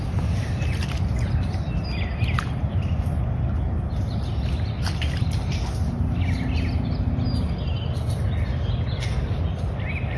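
Birds chirping over a steady low rumble, with a few faint clicks and splashes from a large dog lapping muddy puddle water.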